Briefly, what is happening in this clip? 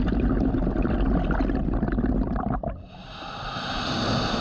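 Underwater, a scuba diver breathing through a regulator.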